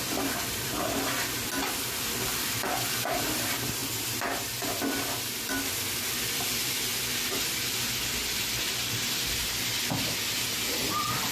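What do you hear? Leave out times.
Stainless-steel slotted spatula stirring chicken masala in a frying pan, knocking and scraping against the pan many times over the sizzle of frying.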